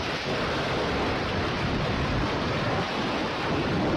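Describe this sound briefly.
A sudden, loud, steady rush of storm wind and rain noise around a vehicle as it leaves the highway and comes to a stop.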